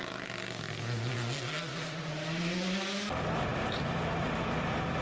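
Toyota GR Yaris Rally1 rally car's turbocharged four-cylinder engine accelerating away, its note rising steadily in pitch as it fades. About three seconds in, the sound cuts abruptly to a steady low engine hum.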